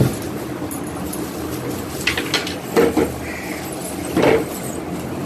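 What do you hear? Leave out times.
Clear plastic wrapping rustling and crinkling around a plastic rocking-horse toy as it is handled, with a few dull knocks as the toy bumps against its cardboard box and is set down on a tiled floor.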